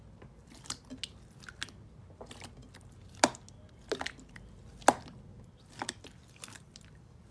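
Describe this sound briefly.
Slime being squeezed and kneaded by hand, giving irregular sharp crackles and pops.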